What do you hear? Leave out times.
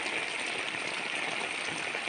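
Heavy rain pelting a flat concrete roof covered in standing water, a dense, steady hiss of splashing drops.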